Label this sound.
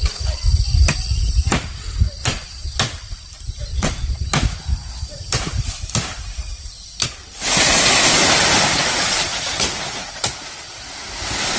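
rustling vegetation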